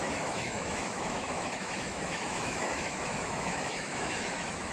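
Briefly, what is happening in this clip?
A high-speed electric passenger train passes close by at about 130 km/h, its LHB coaches making a loud continuous rush of wheels and air.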